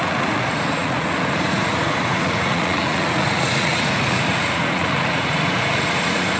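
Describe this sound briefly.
Medical helicopter running on the ground before takeoff, its turbine and turning rotor making a steady roar with a constant high whine over it.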